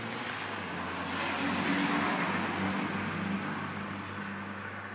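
A motor vehicle passing by: a rush of road noise that swells to a peak about one and a half seconds in and then fades, over a steady low hum.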